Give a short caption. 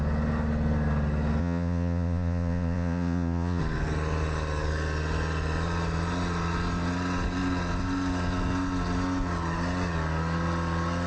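109-horsepower engine of a karakat all-terrain vehicle, heard from inside its cab while driving.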